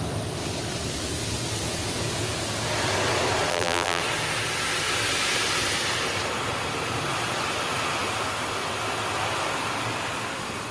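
Automatic car wash water jets spraying over the car, heard from inside the cabin: a steady rushing over a low rumble, growing stronger about three seconds in and easing off near the end.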